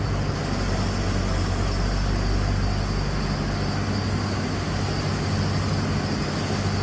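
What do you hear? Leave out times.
A tractor-driven straw blower runs steadily, shredding a straw bale and blowing the straw out as bedding: a constant low engine drone under an even hiss of blown straw.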